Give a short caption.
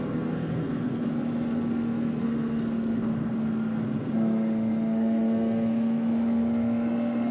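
Nissan 370Z's 3.7-litre V6 through a straight-piped exhaust, at full throttle.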